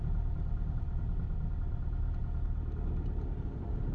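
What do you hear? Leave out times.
Cessna 172's piston engine and propeller droning steadily, heard inside the cockpit.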